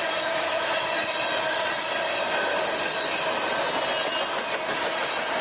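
Empty steel coal cars of a freight train rolling past: a steady rumble and clatter of wheels on rail, with a held metallic squeal over it and a quick run of clicks about four and a half seconds in.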